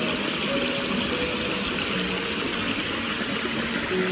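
Small forest stream running over rocks: a steady rush and trickle of water.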